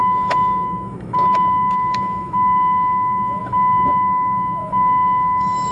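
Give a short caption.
2016 Jeep Wrangler JK's dashboard warning chime.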